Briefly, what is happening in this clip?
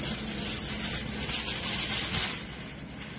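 Aluminium foil crinkling and rustling as it is folded by hand into a packet around a fish on a baking sheet.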